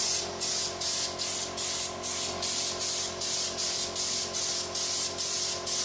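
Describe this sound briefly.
Air-powered bedliner applicator gun spraying U-Pol Raptor bedliner.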